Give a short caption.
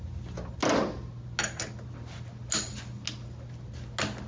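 Separate metallic clanks and knocks of steel tools and transmission parts being handled on a workbench, over a steady low hum.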